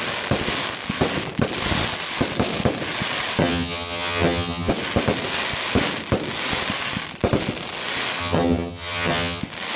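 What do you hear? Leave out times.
Aerial fireworks with white crackling stars going off in quick succession.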